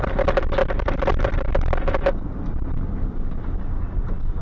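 Fire engine driving over a rough, potholed road, heard from the cab: a steady engine and road rumble with many quick knocks and rattles. A rapidly pulsing tone runs through the first half and cuts off suddenly a little under halfway through.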